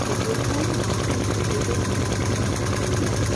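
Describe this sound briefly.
Model V-twin vacuum (flame-licker) engine running steadily, its intake valves sucking the flames in with a fast, even popping. The popping comes from the valve-spring tension being set just right.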